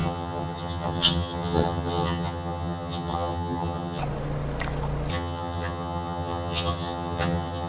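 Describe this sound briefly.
Close-miked eating: chewing, with scattered sharp clicks of chopsticks and spoon on dishes, over a steady low hum.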